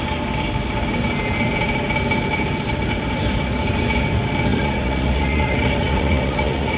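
Steady mechanical hum with a few faint, steady whining tones over it: the running noise of an aquarium rack's pumps and filtration.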